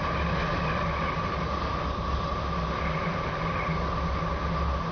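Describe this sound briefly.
Gotway MSP electric unicycle riding at steady speed: a constant high whine from its hub motor sits over a low rumble of wind buffeting the microphone and tyre noise on the road.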